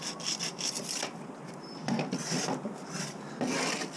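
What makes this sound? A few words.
brick handling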